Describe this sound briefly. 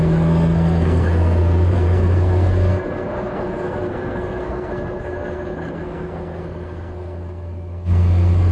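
Heavy semi-truck's diesel engine running hard at highway speed: a deep, steady drone. It drops and jumps in loudness abruptly several times, as if the sound cuts between shots closer to and farther from the truck.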